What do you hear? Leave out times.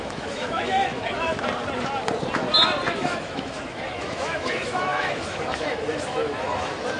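Players shouting and calling to each other across a field hockey pitch.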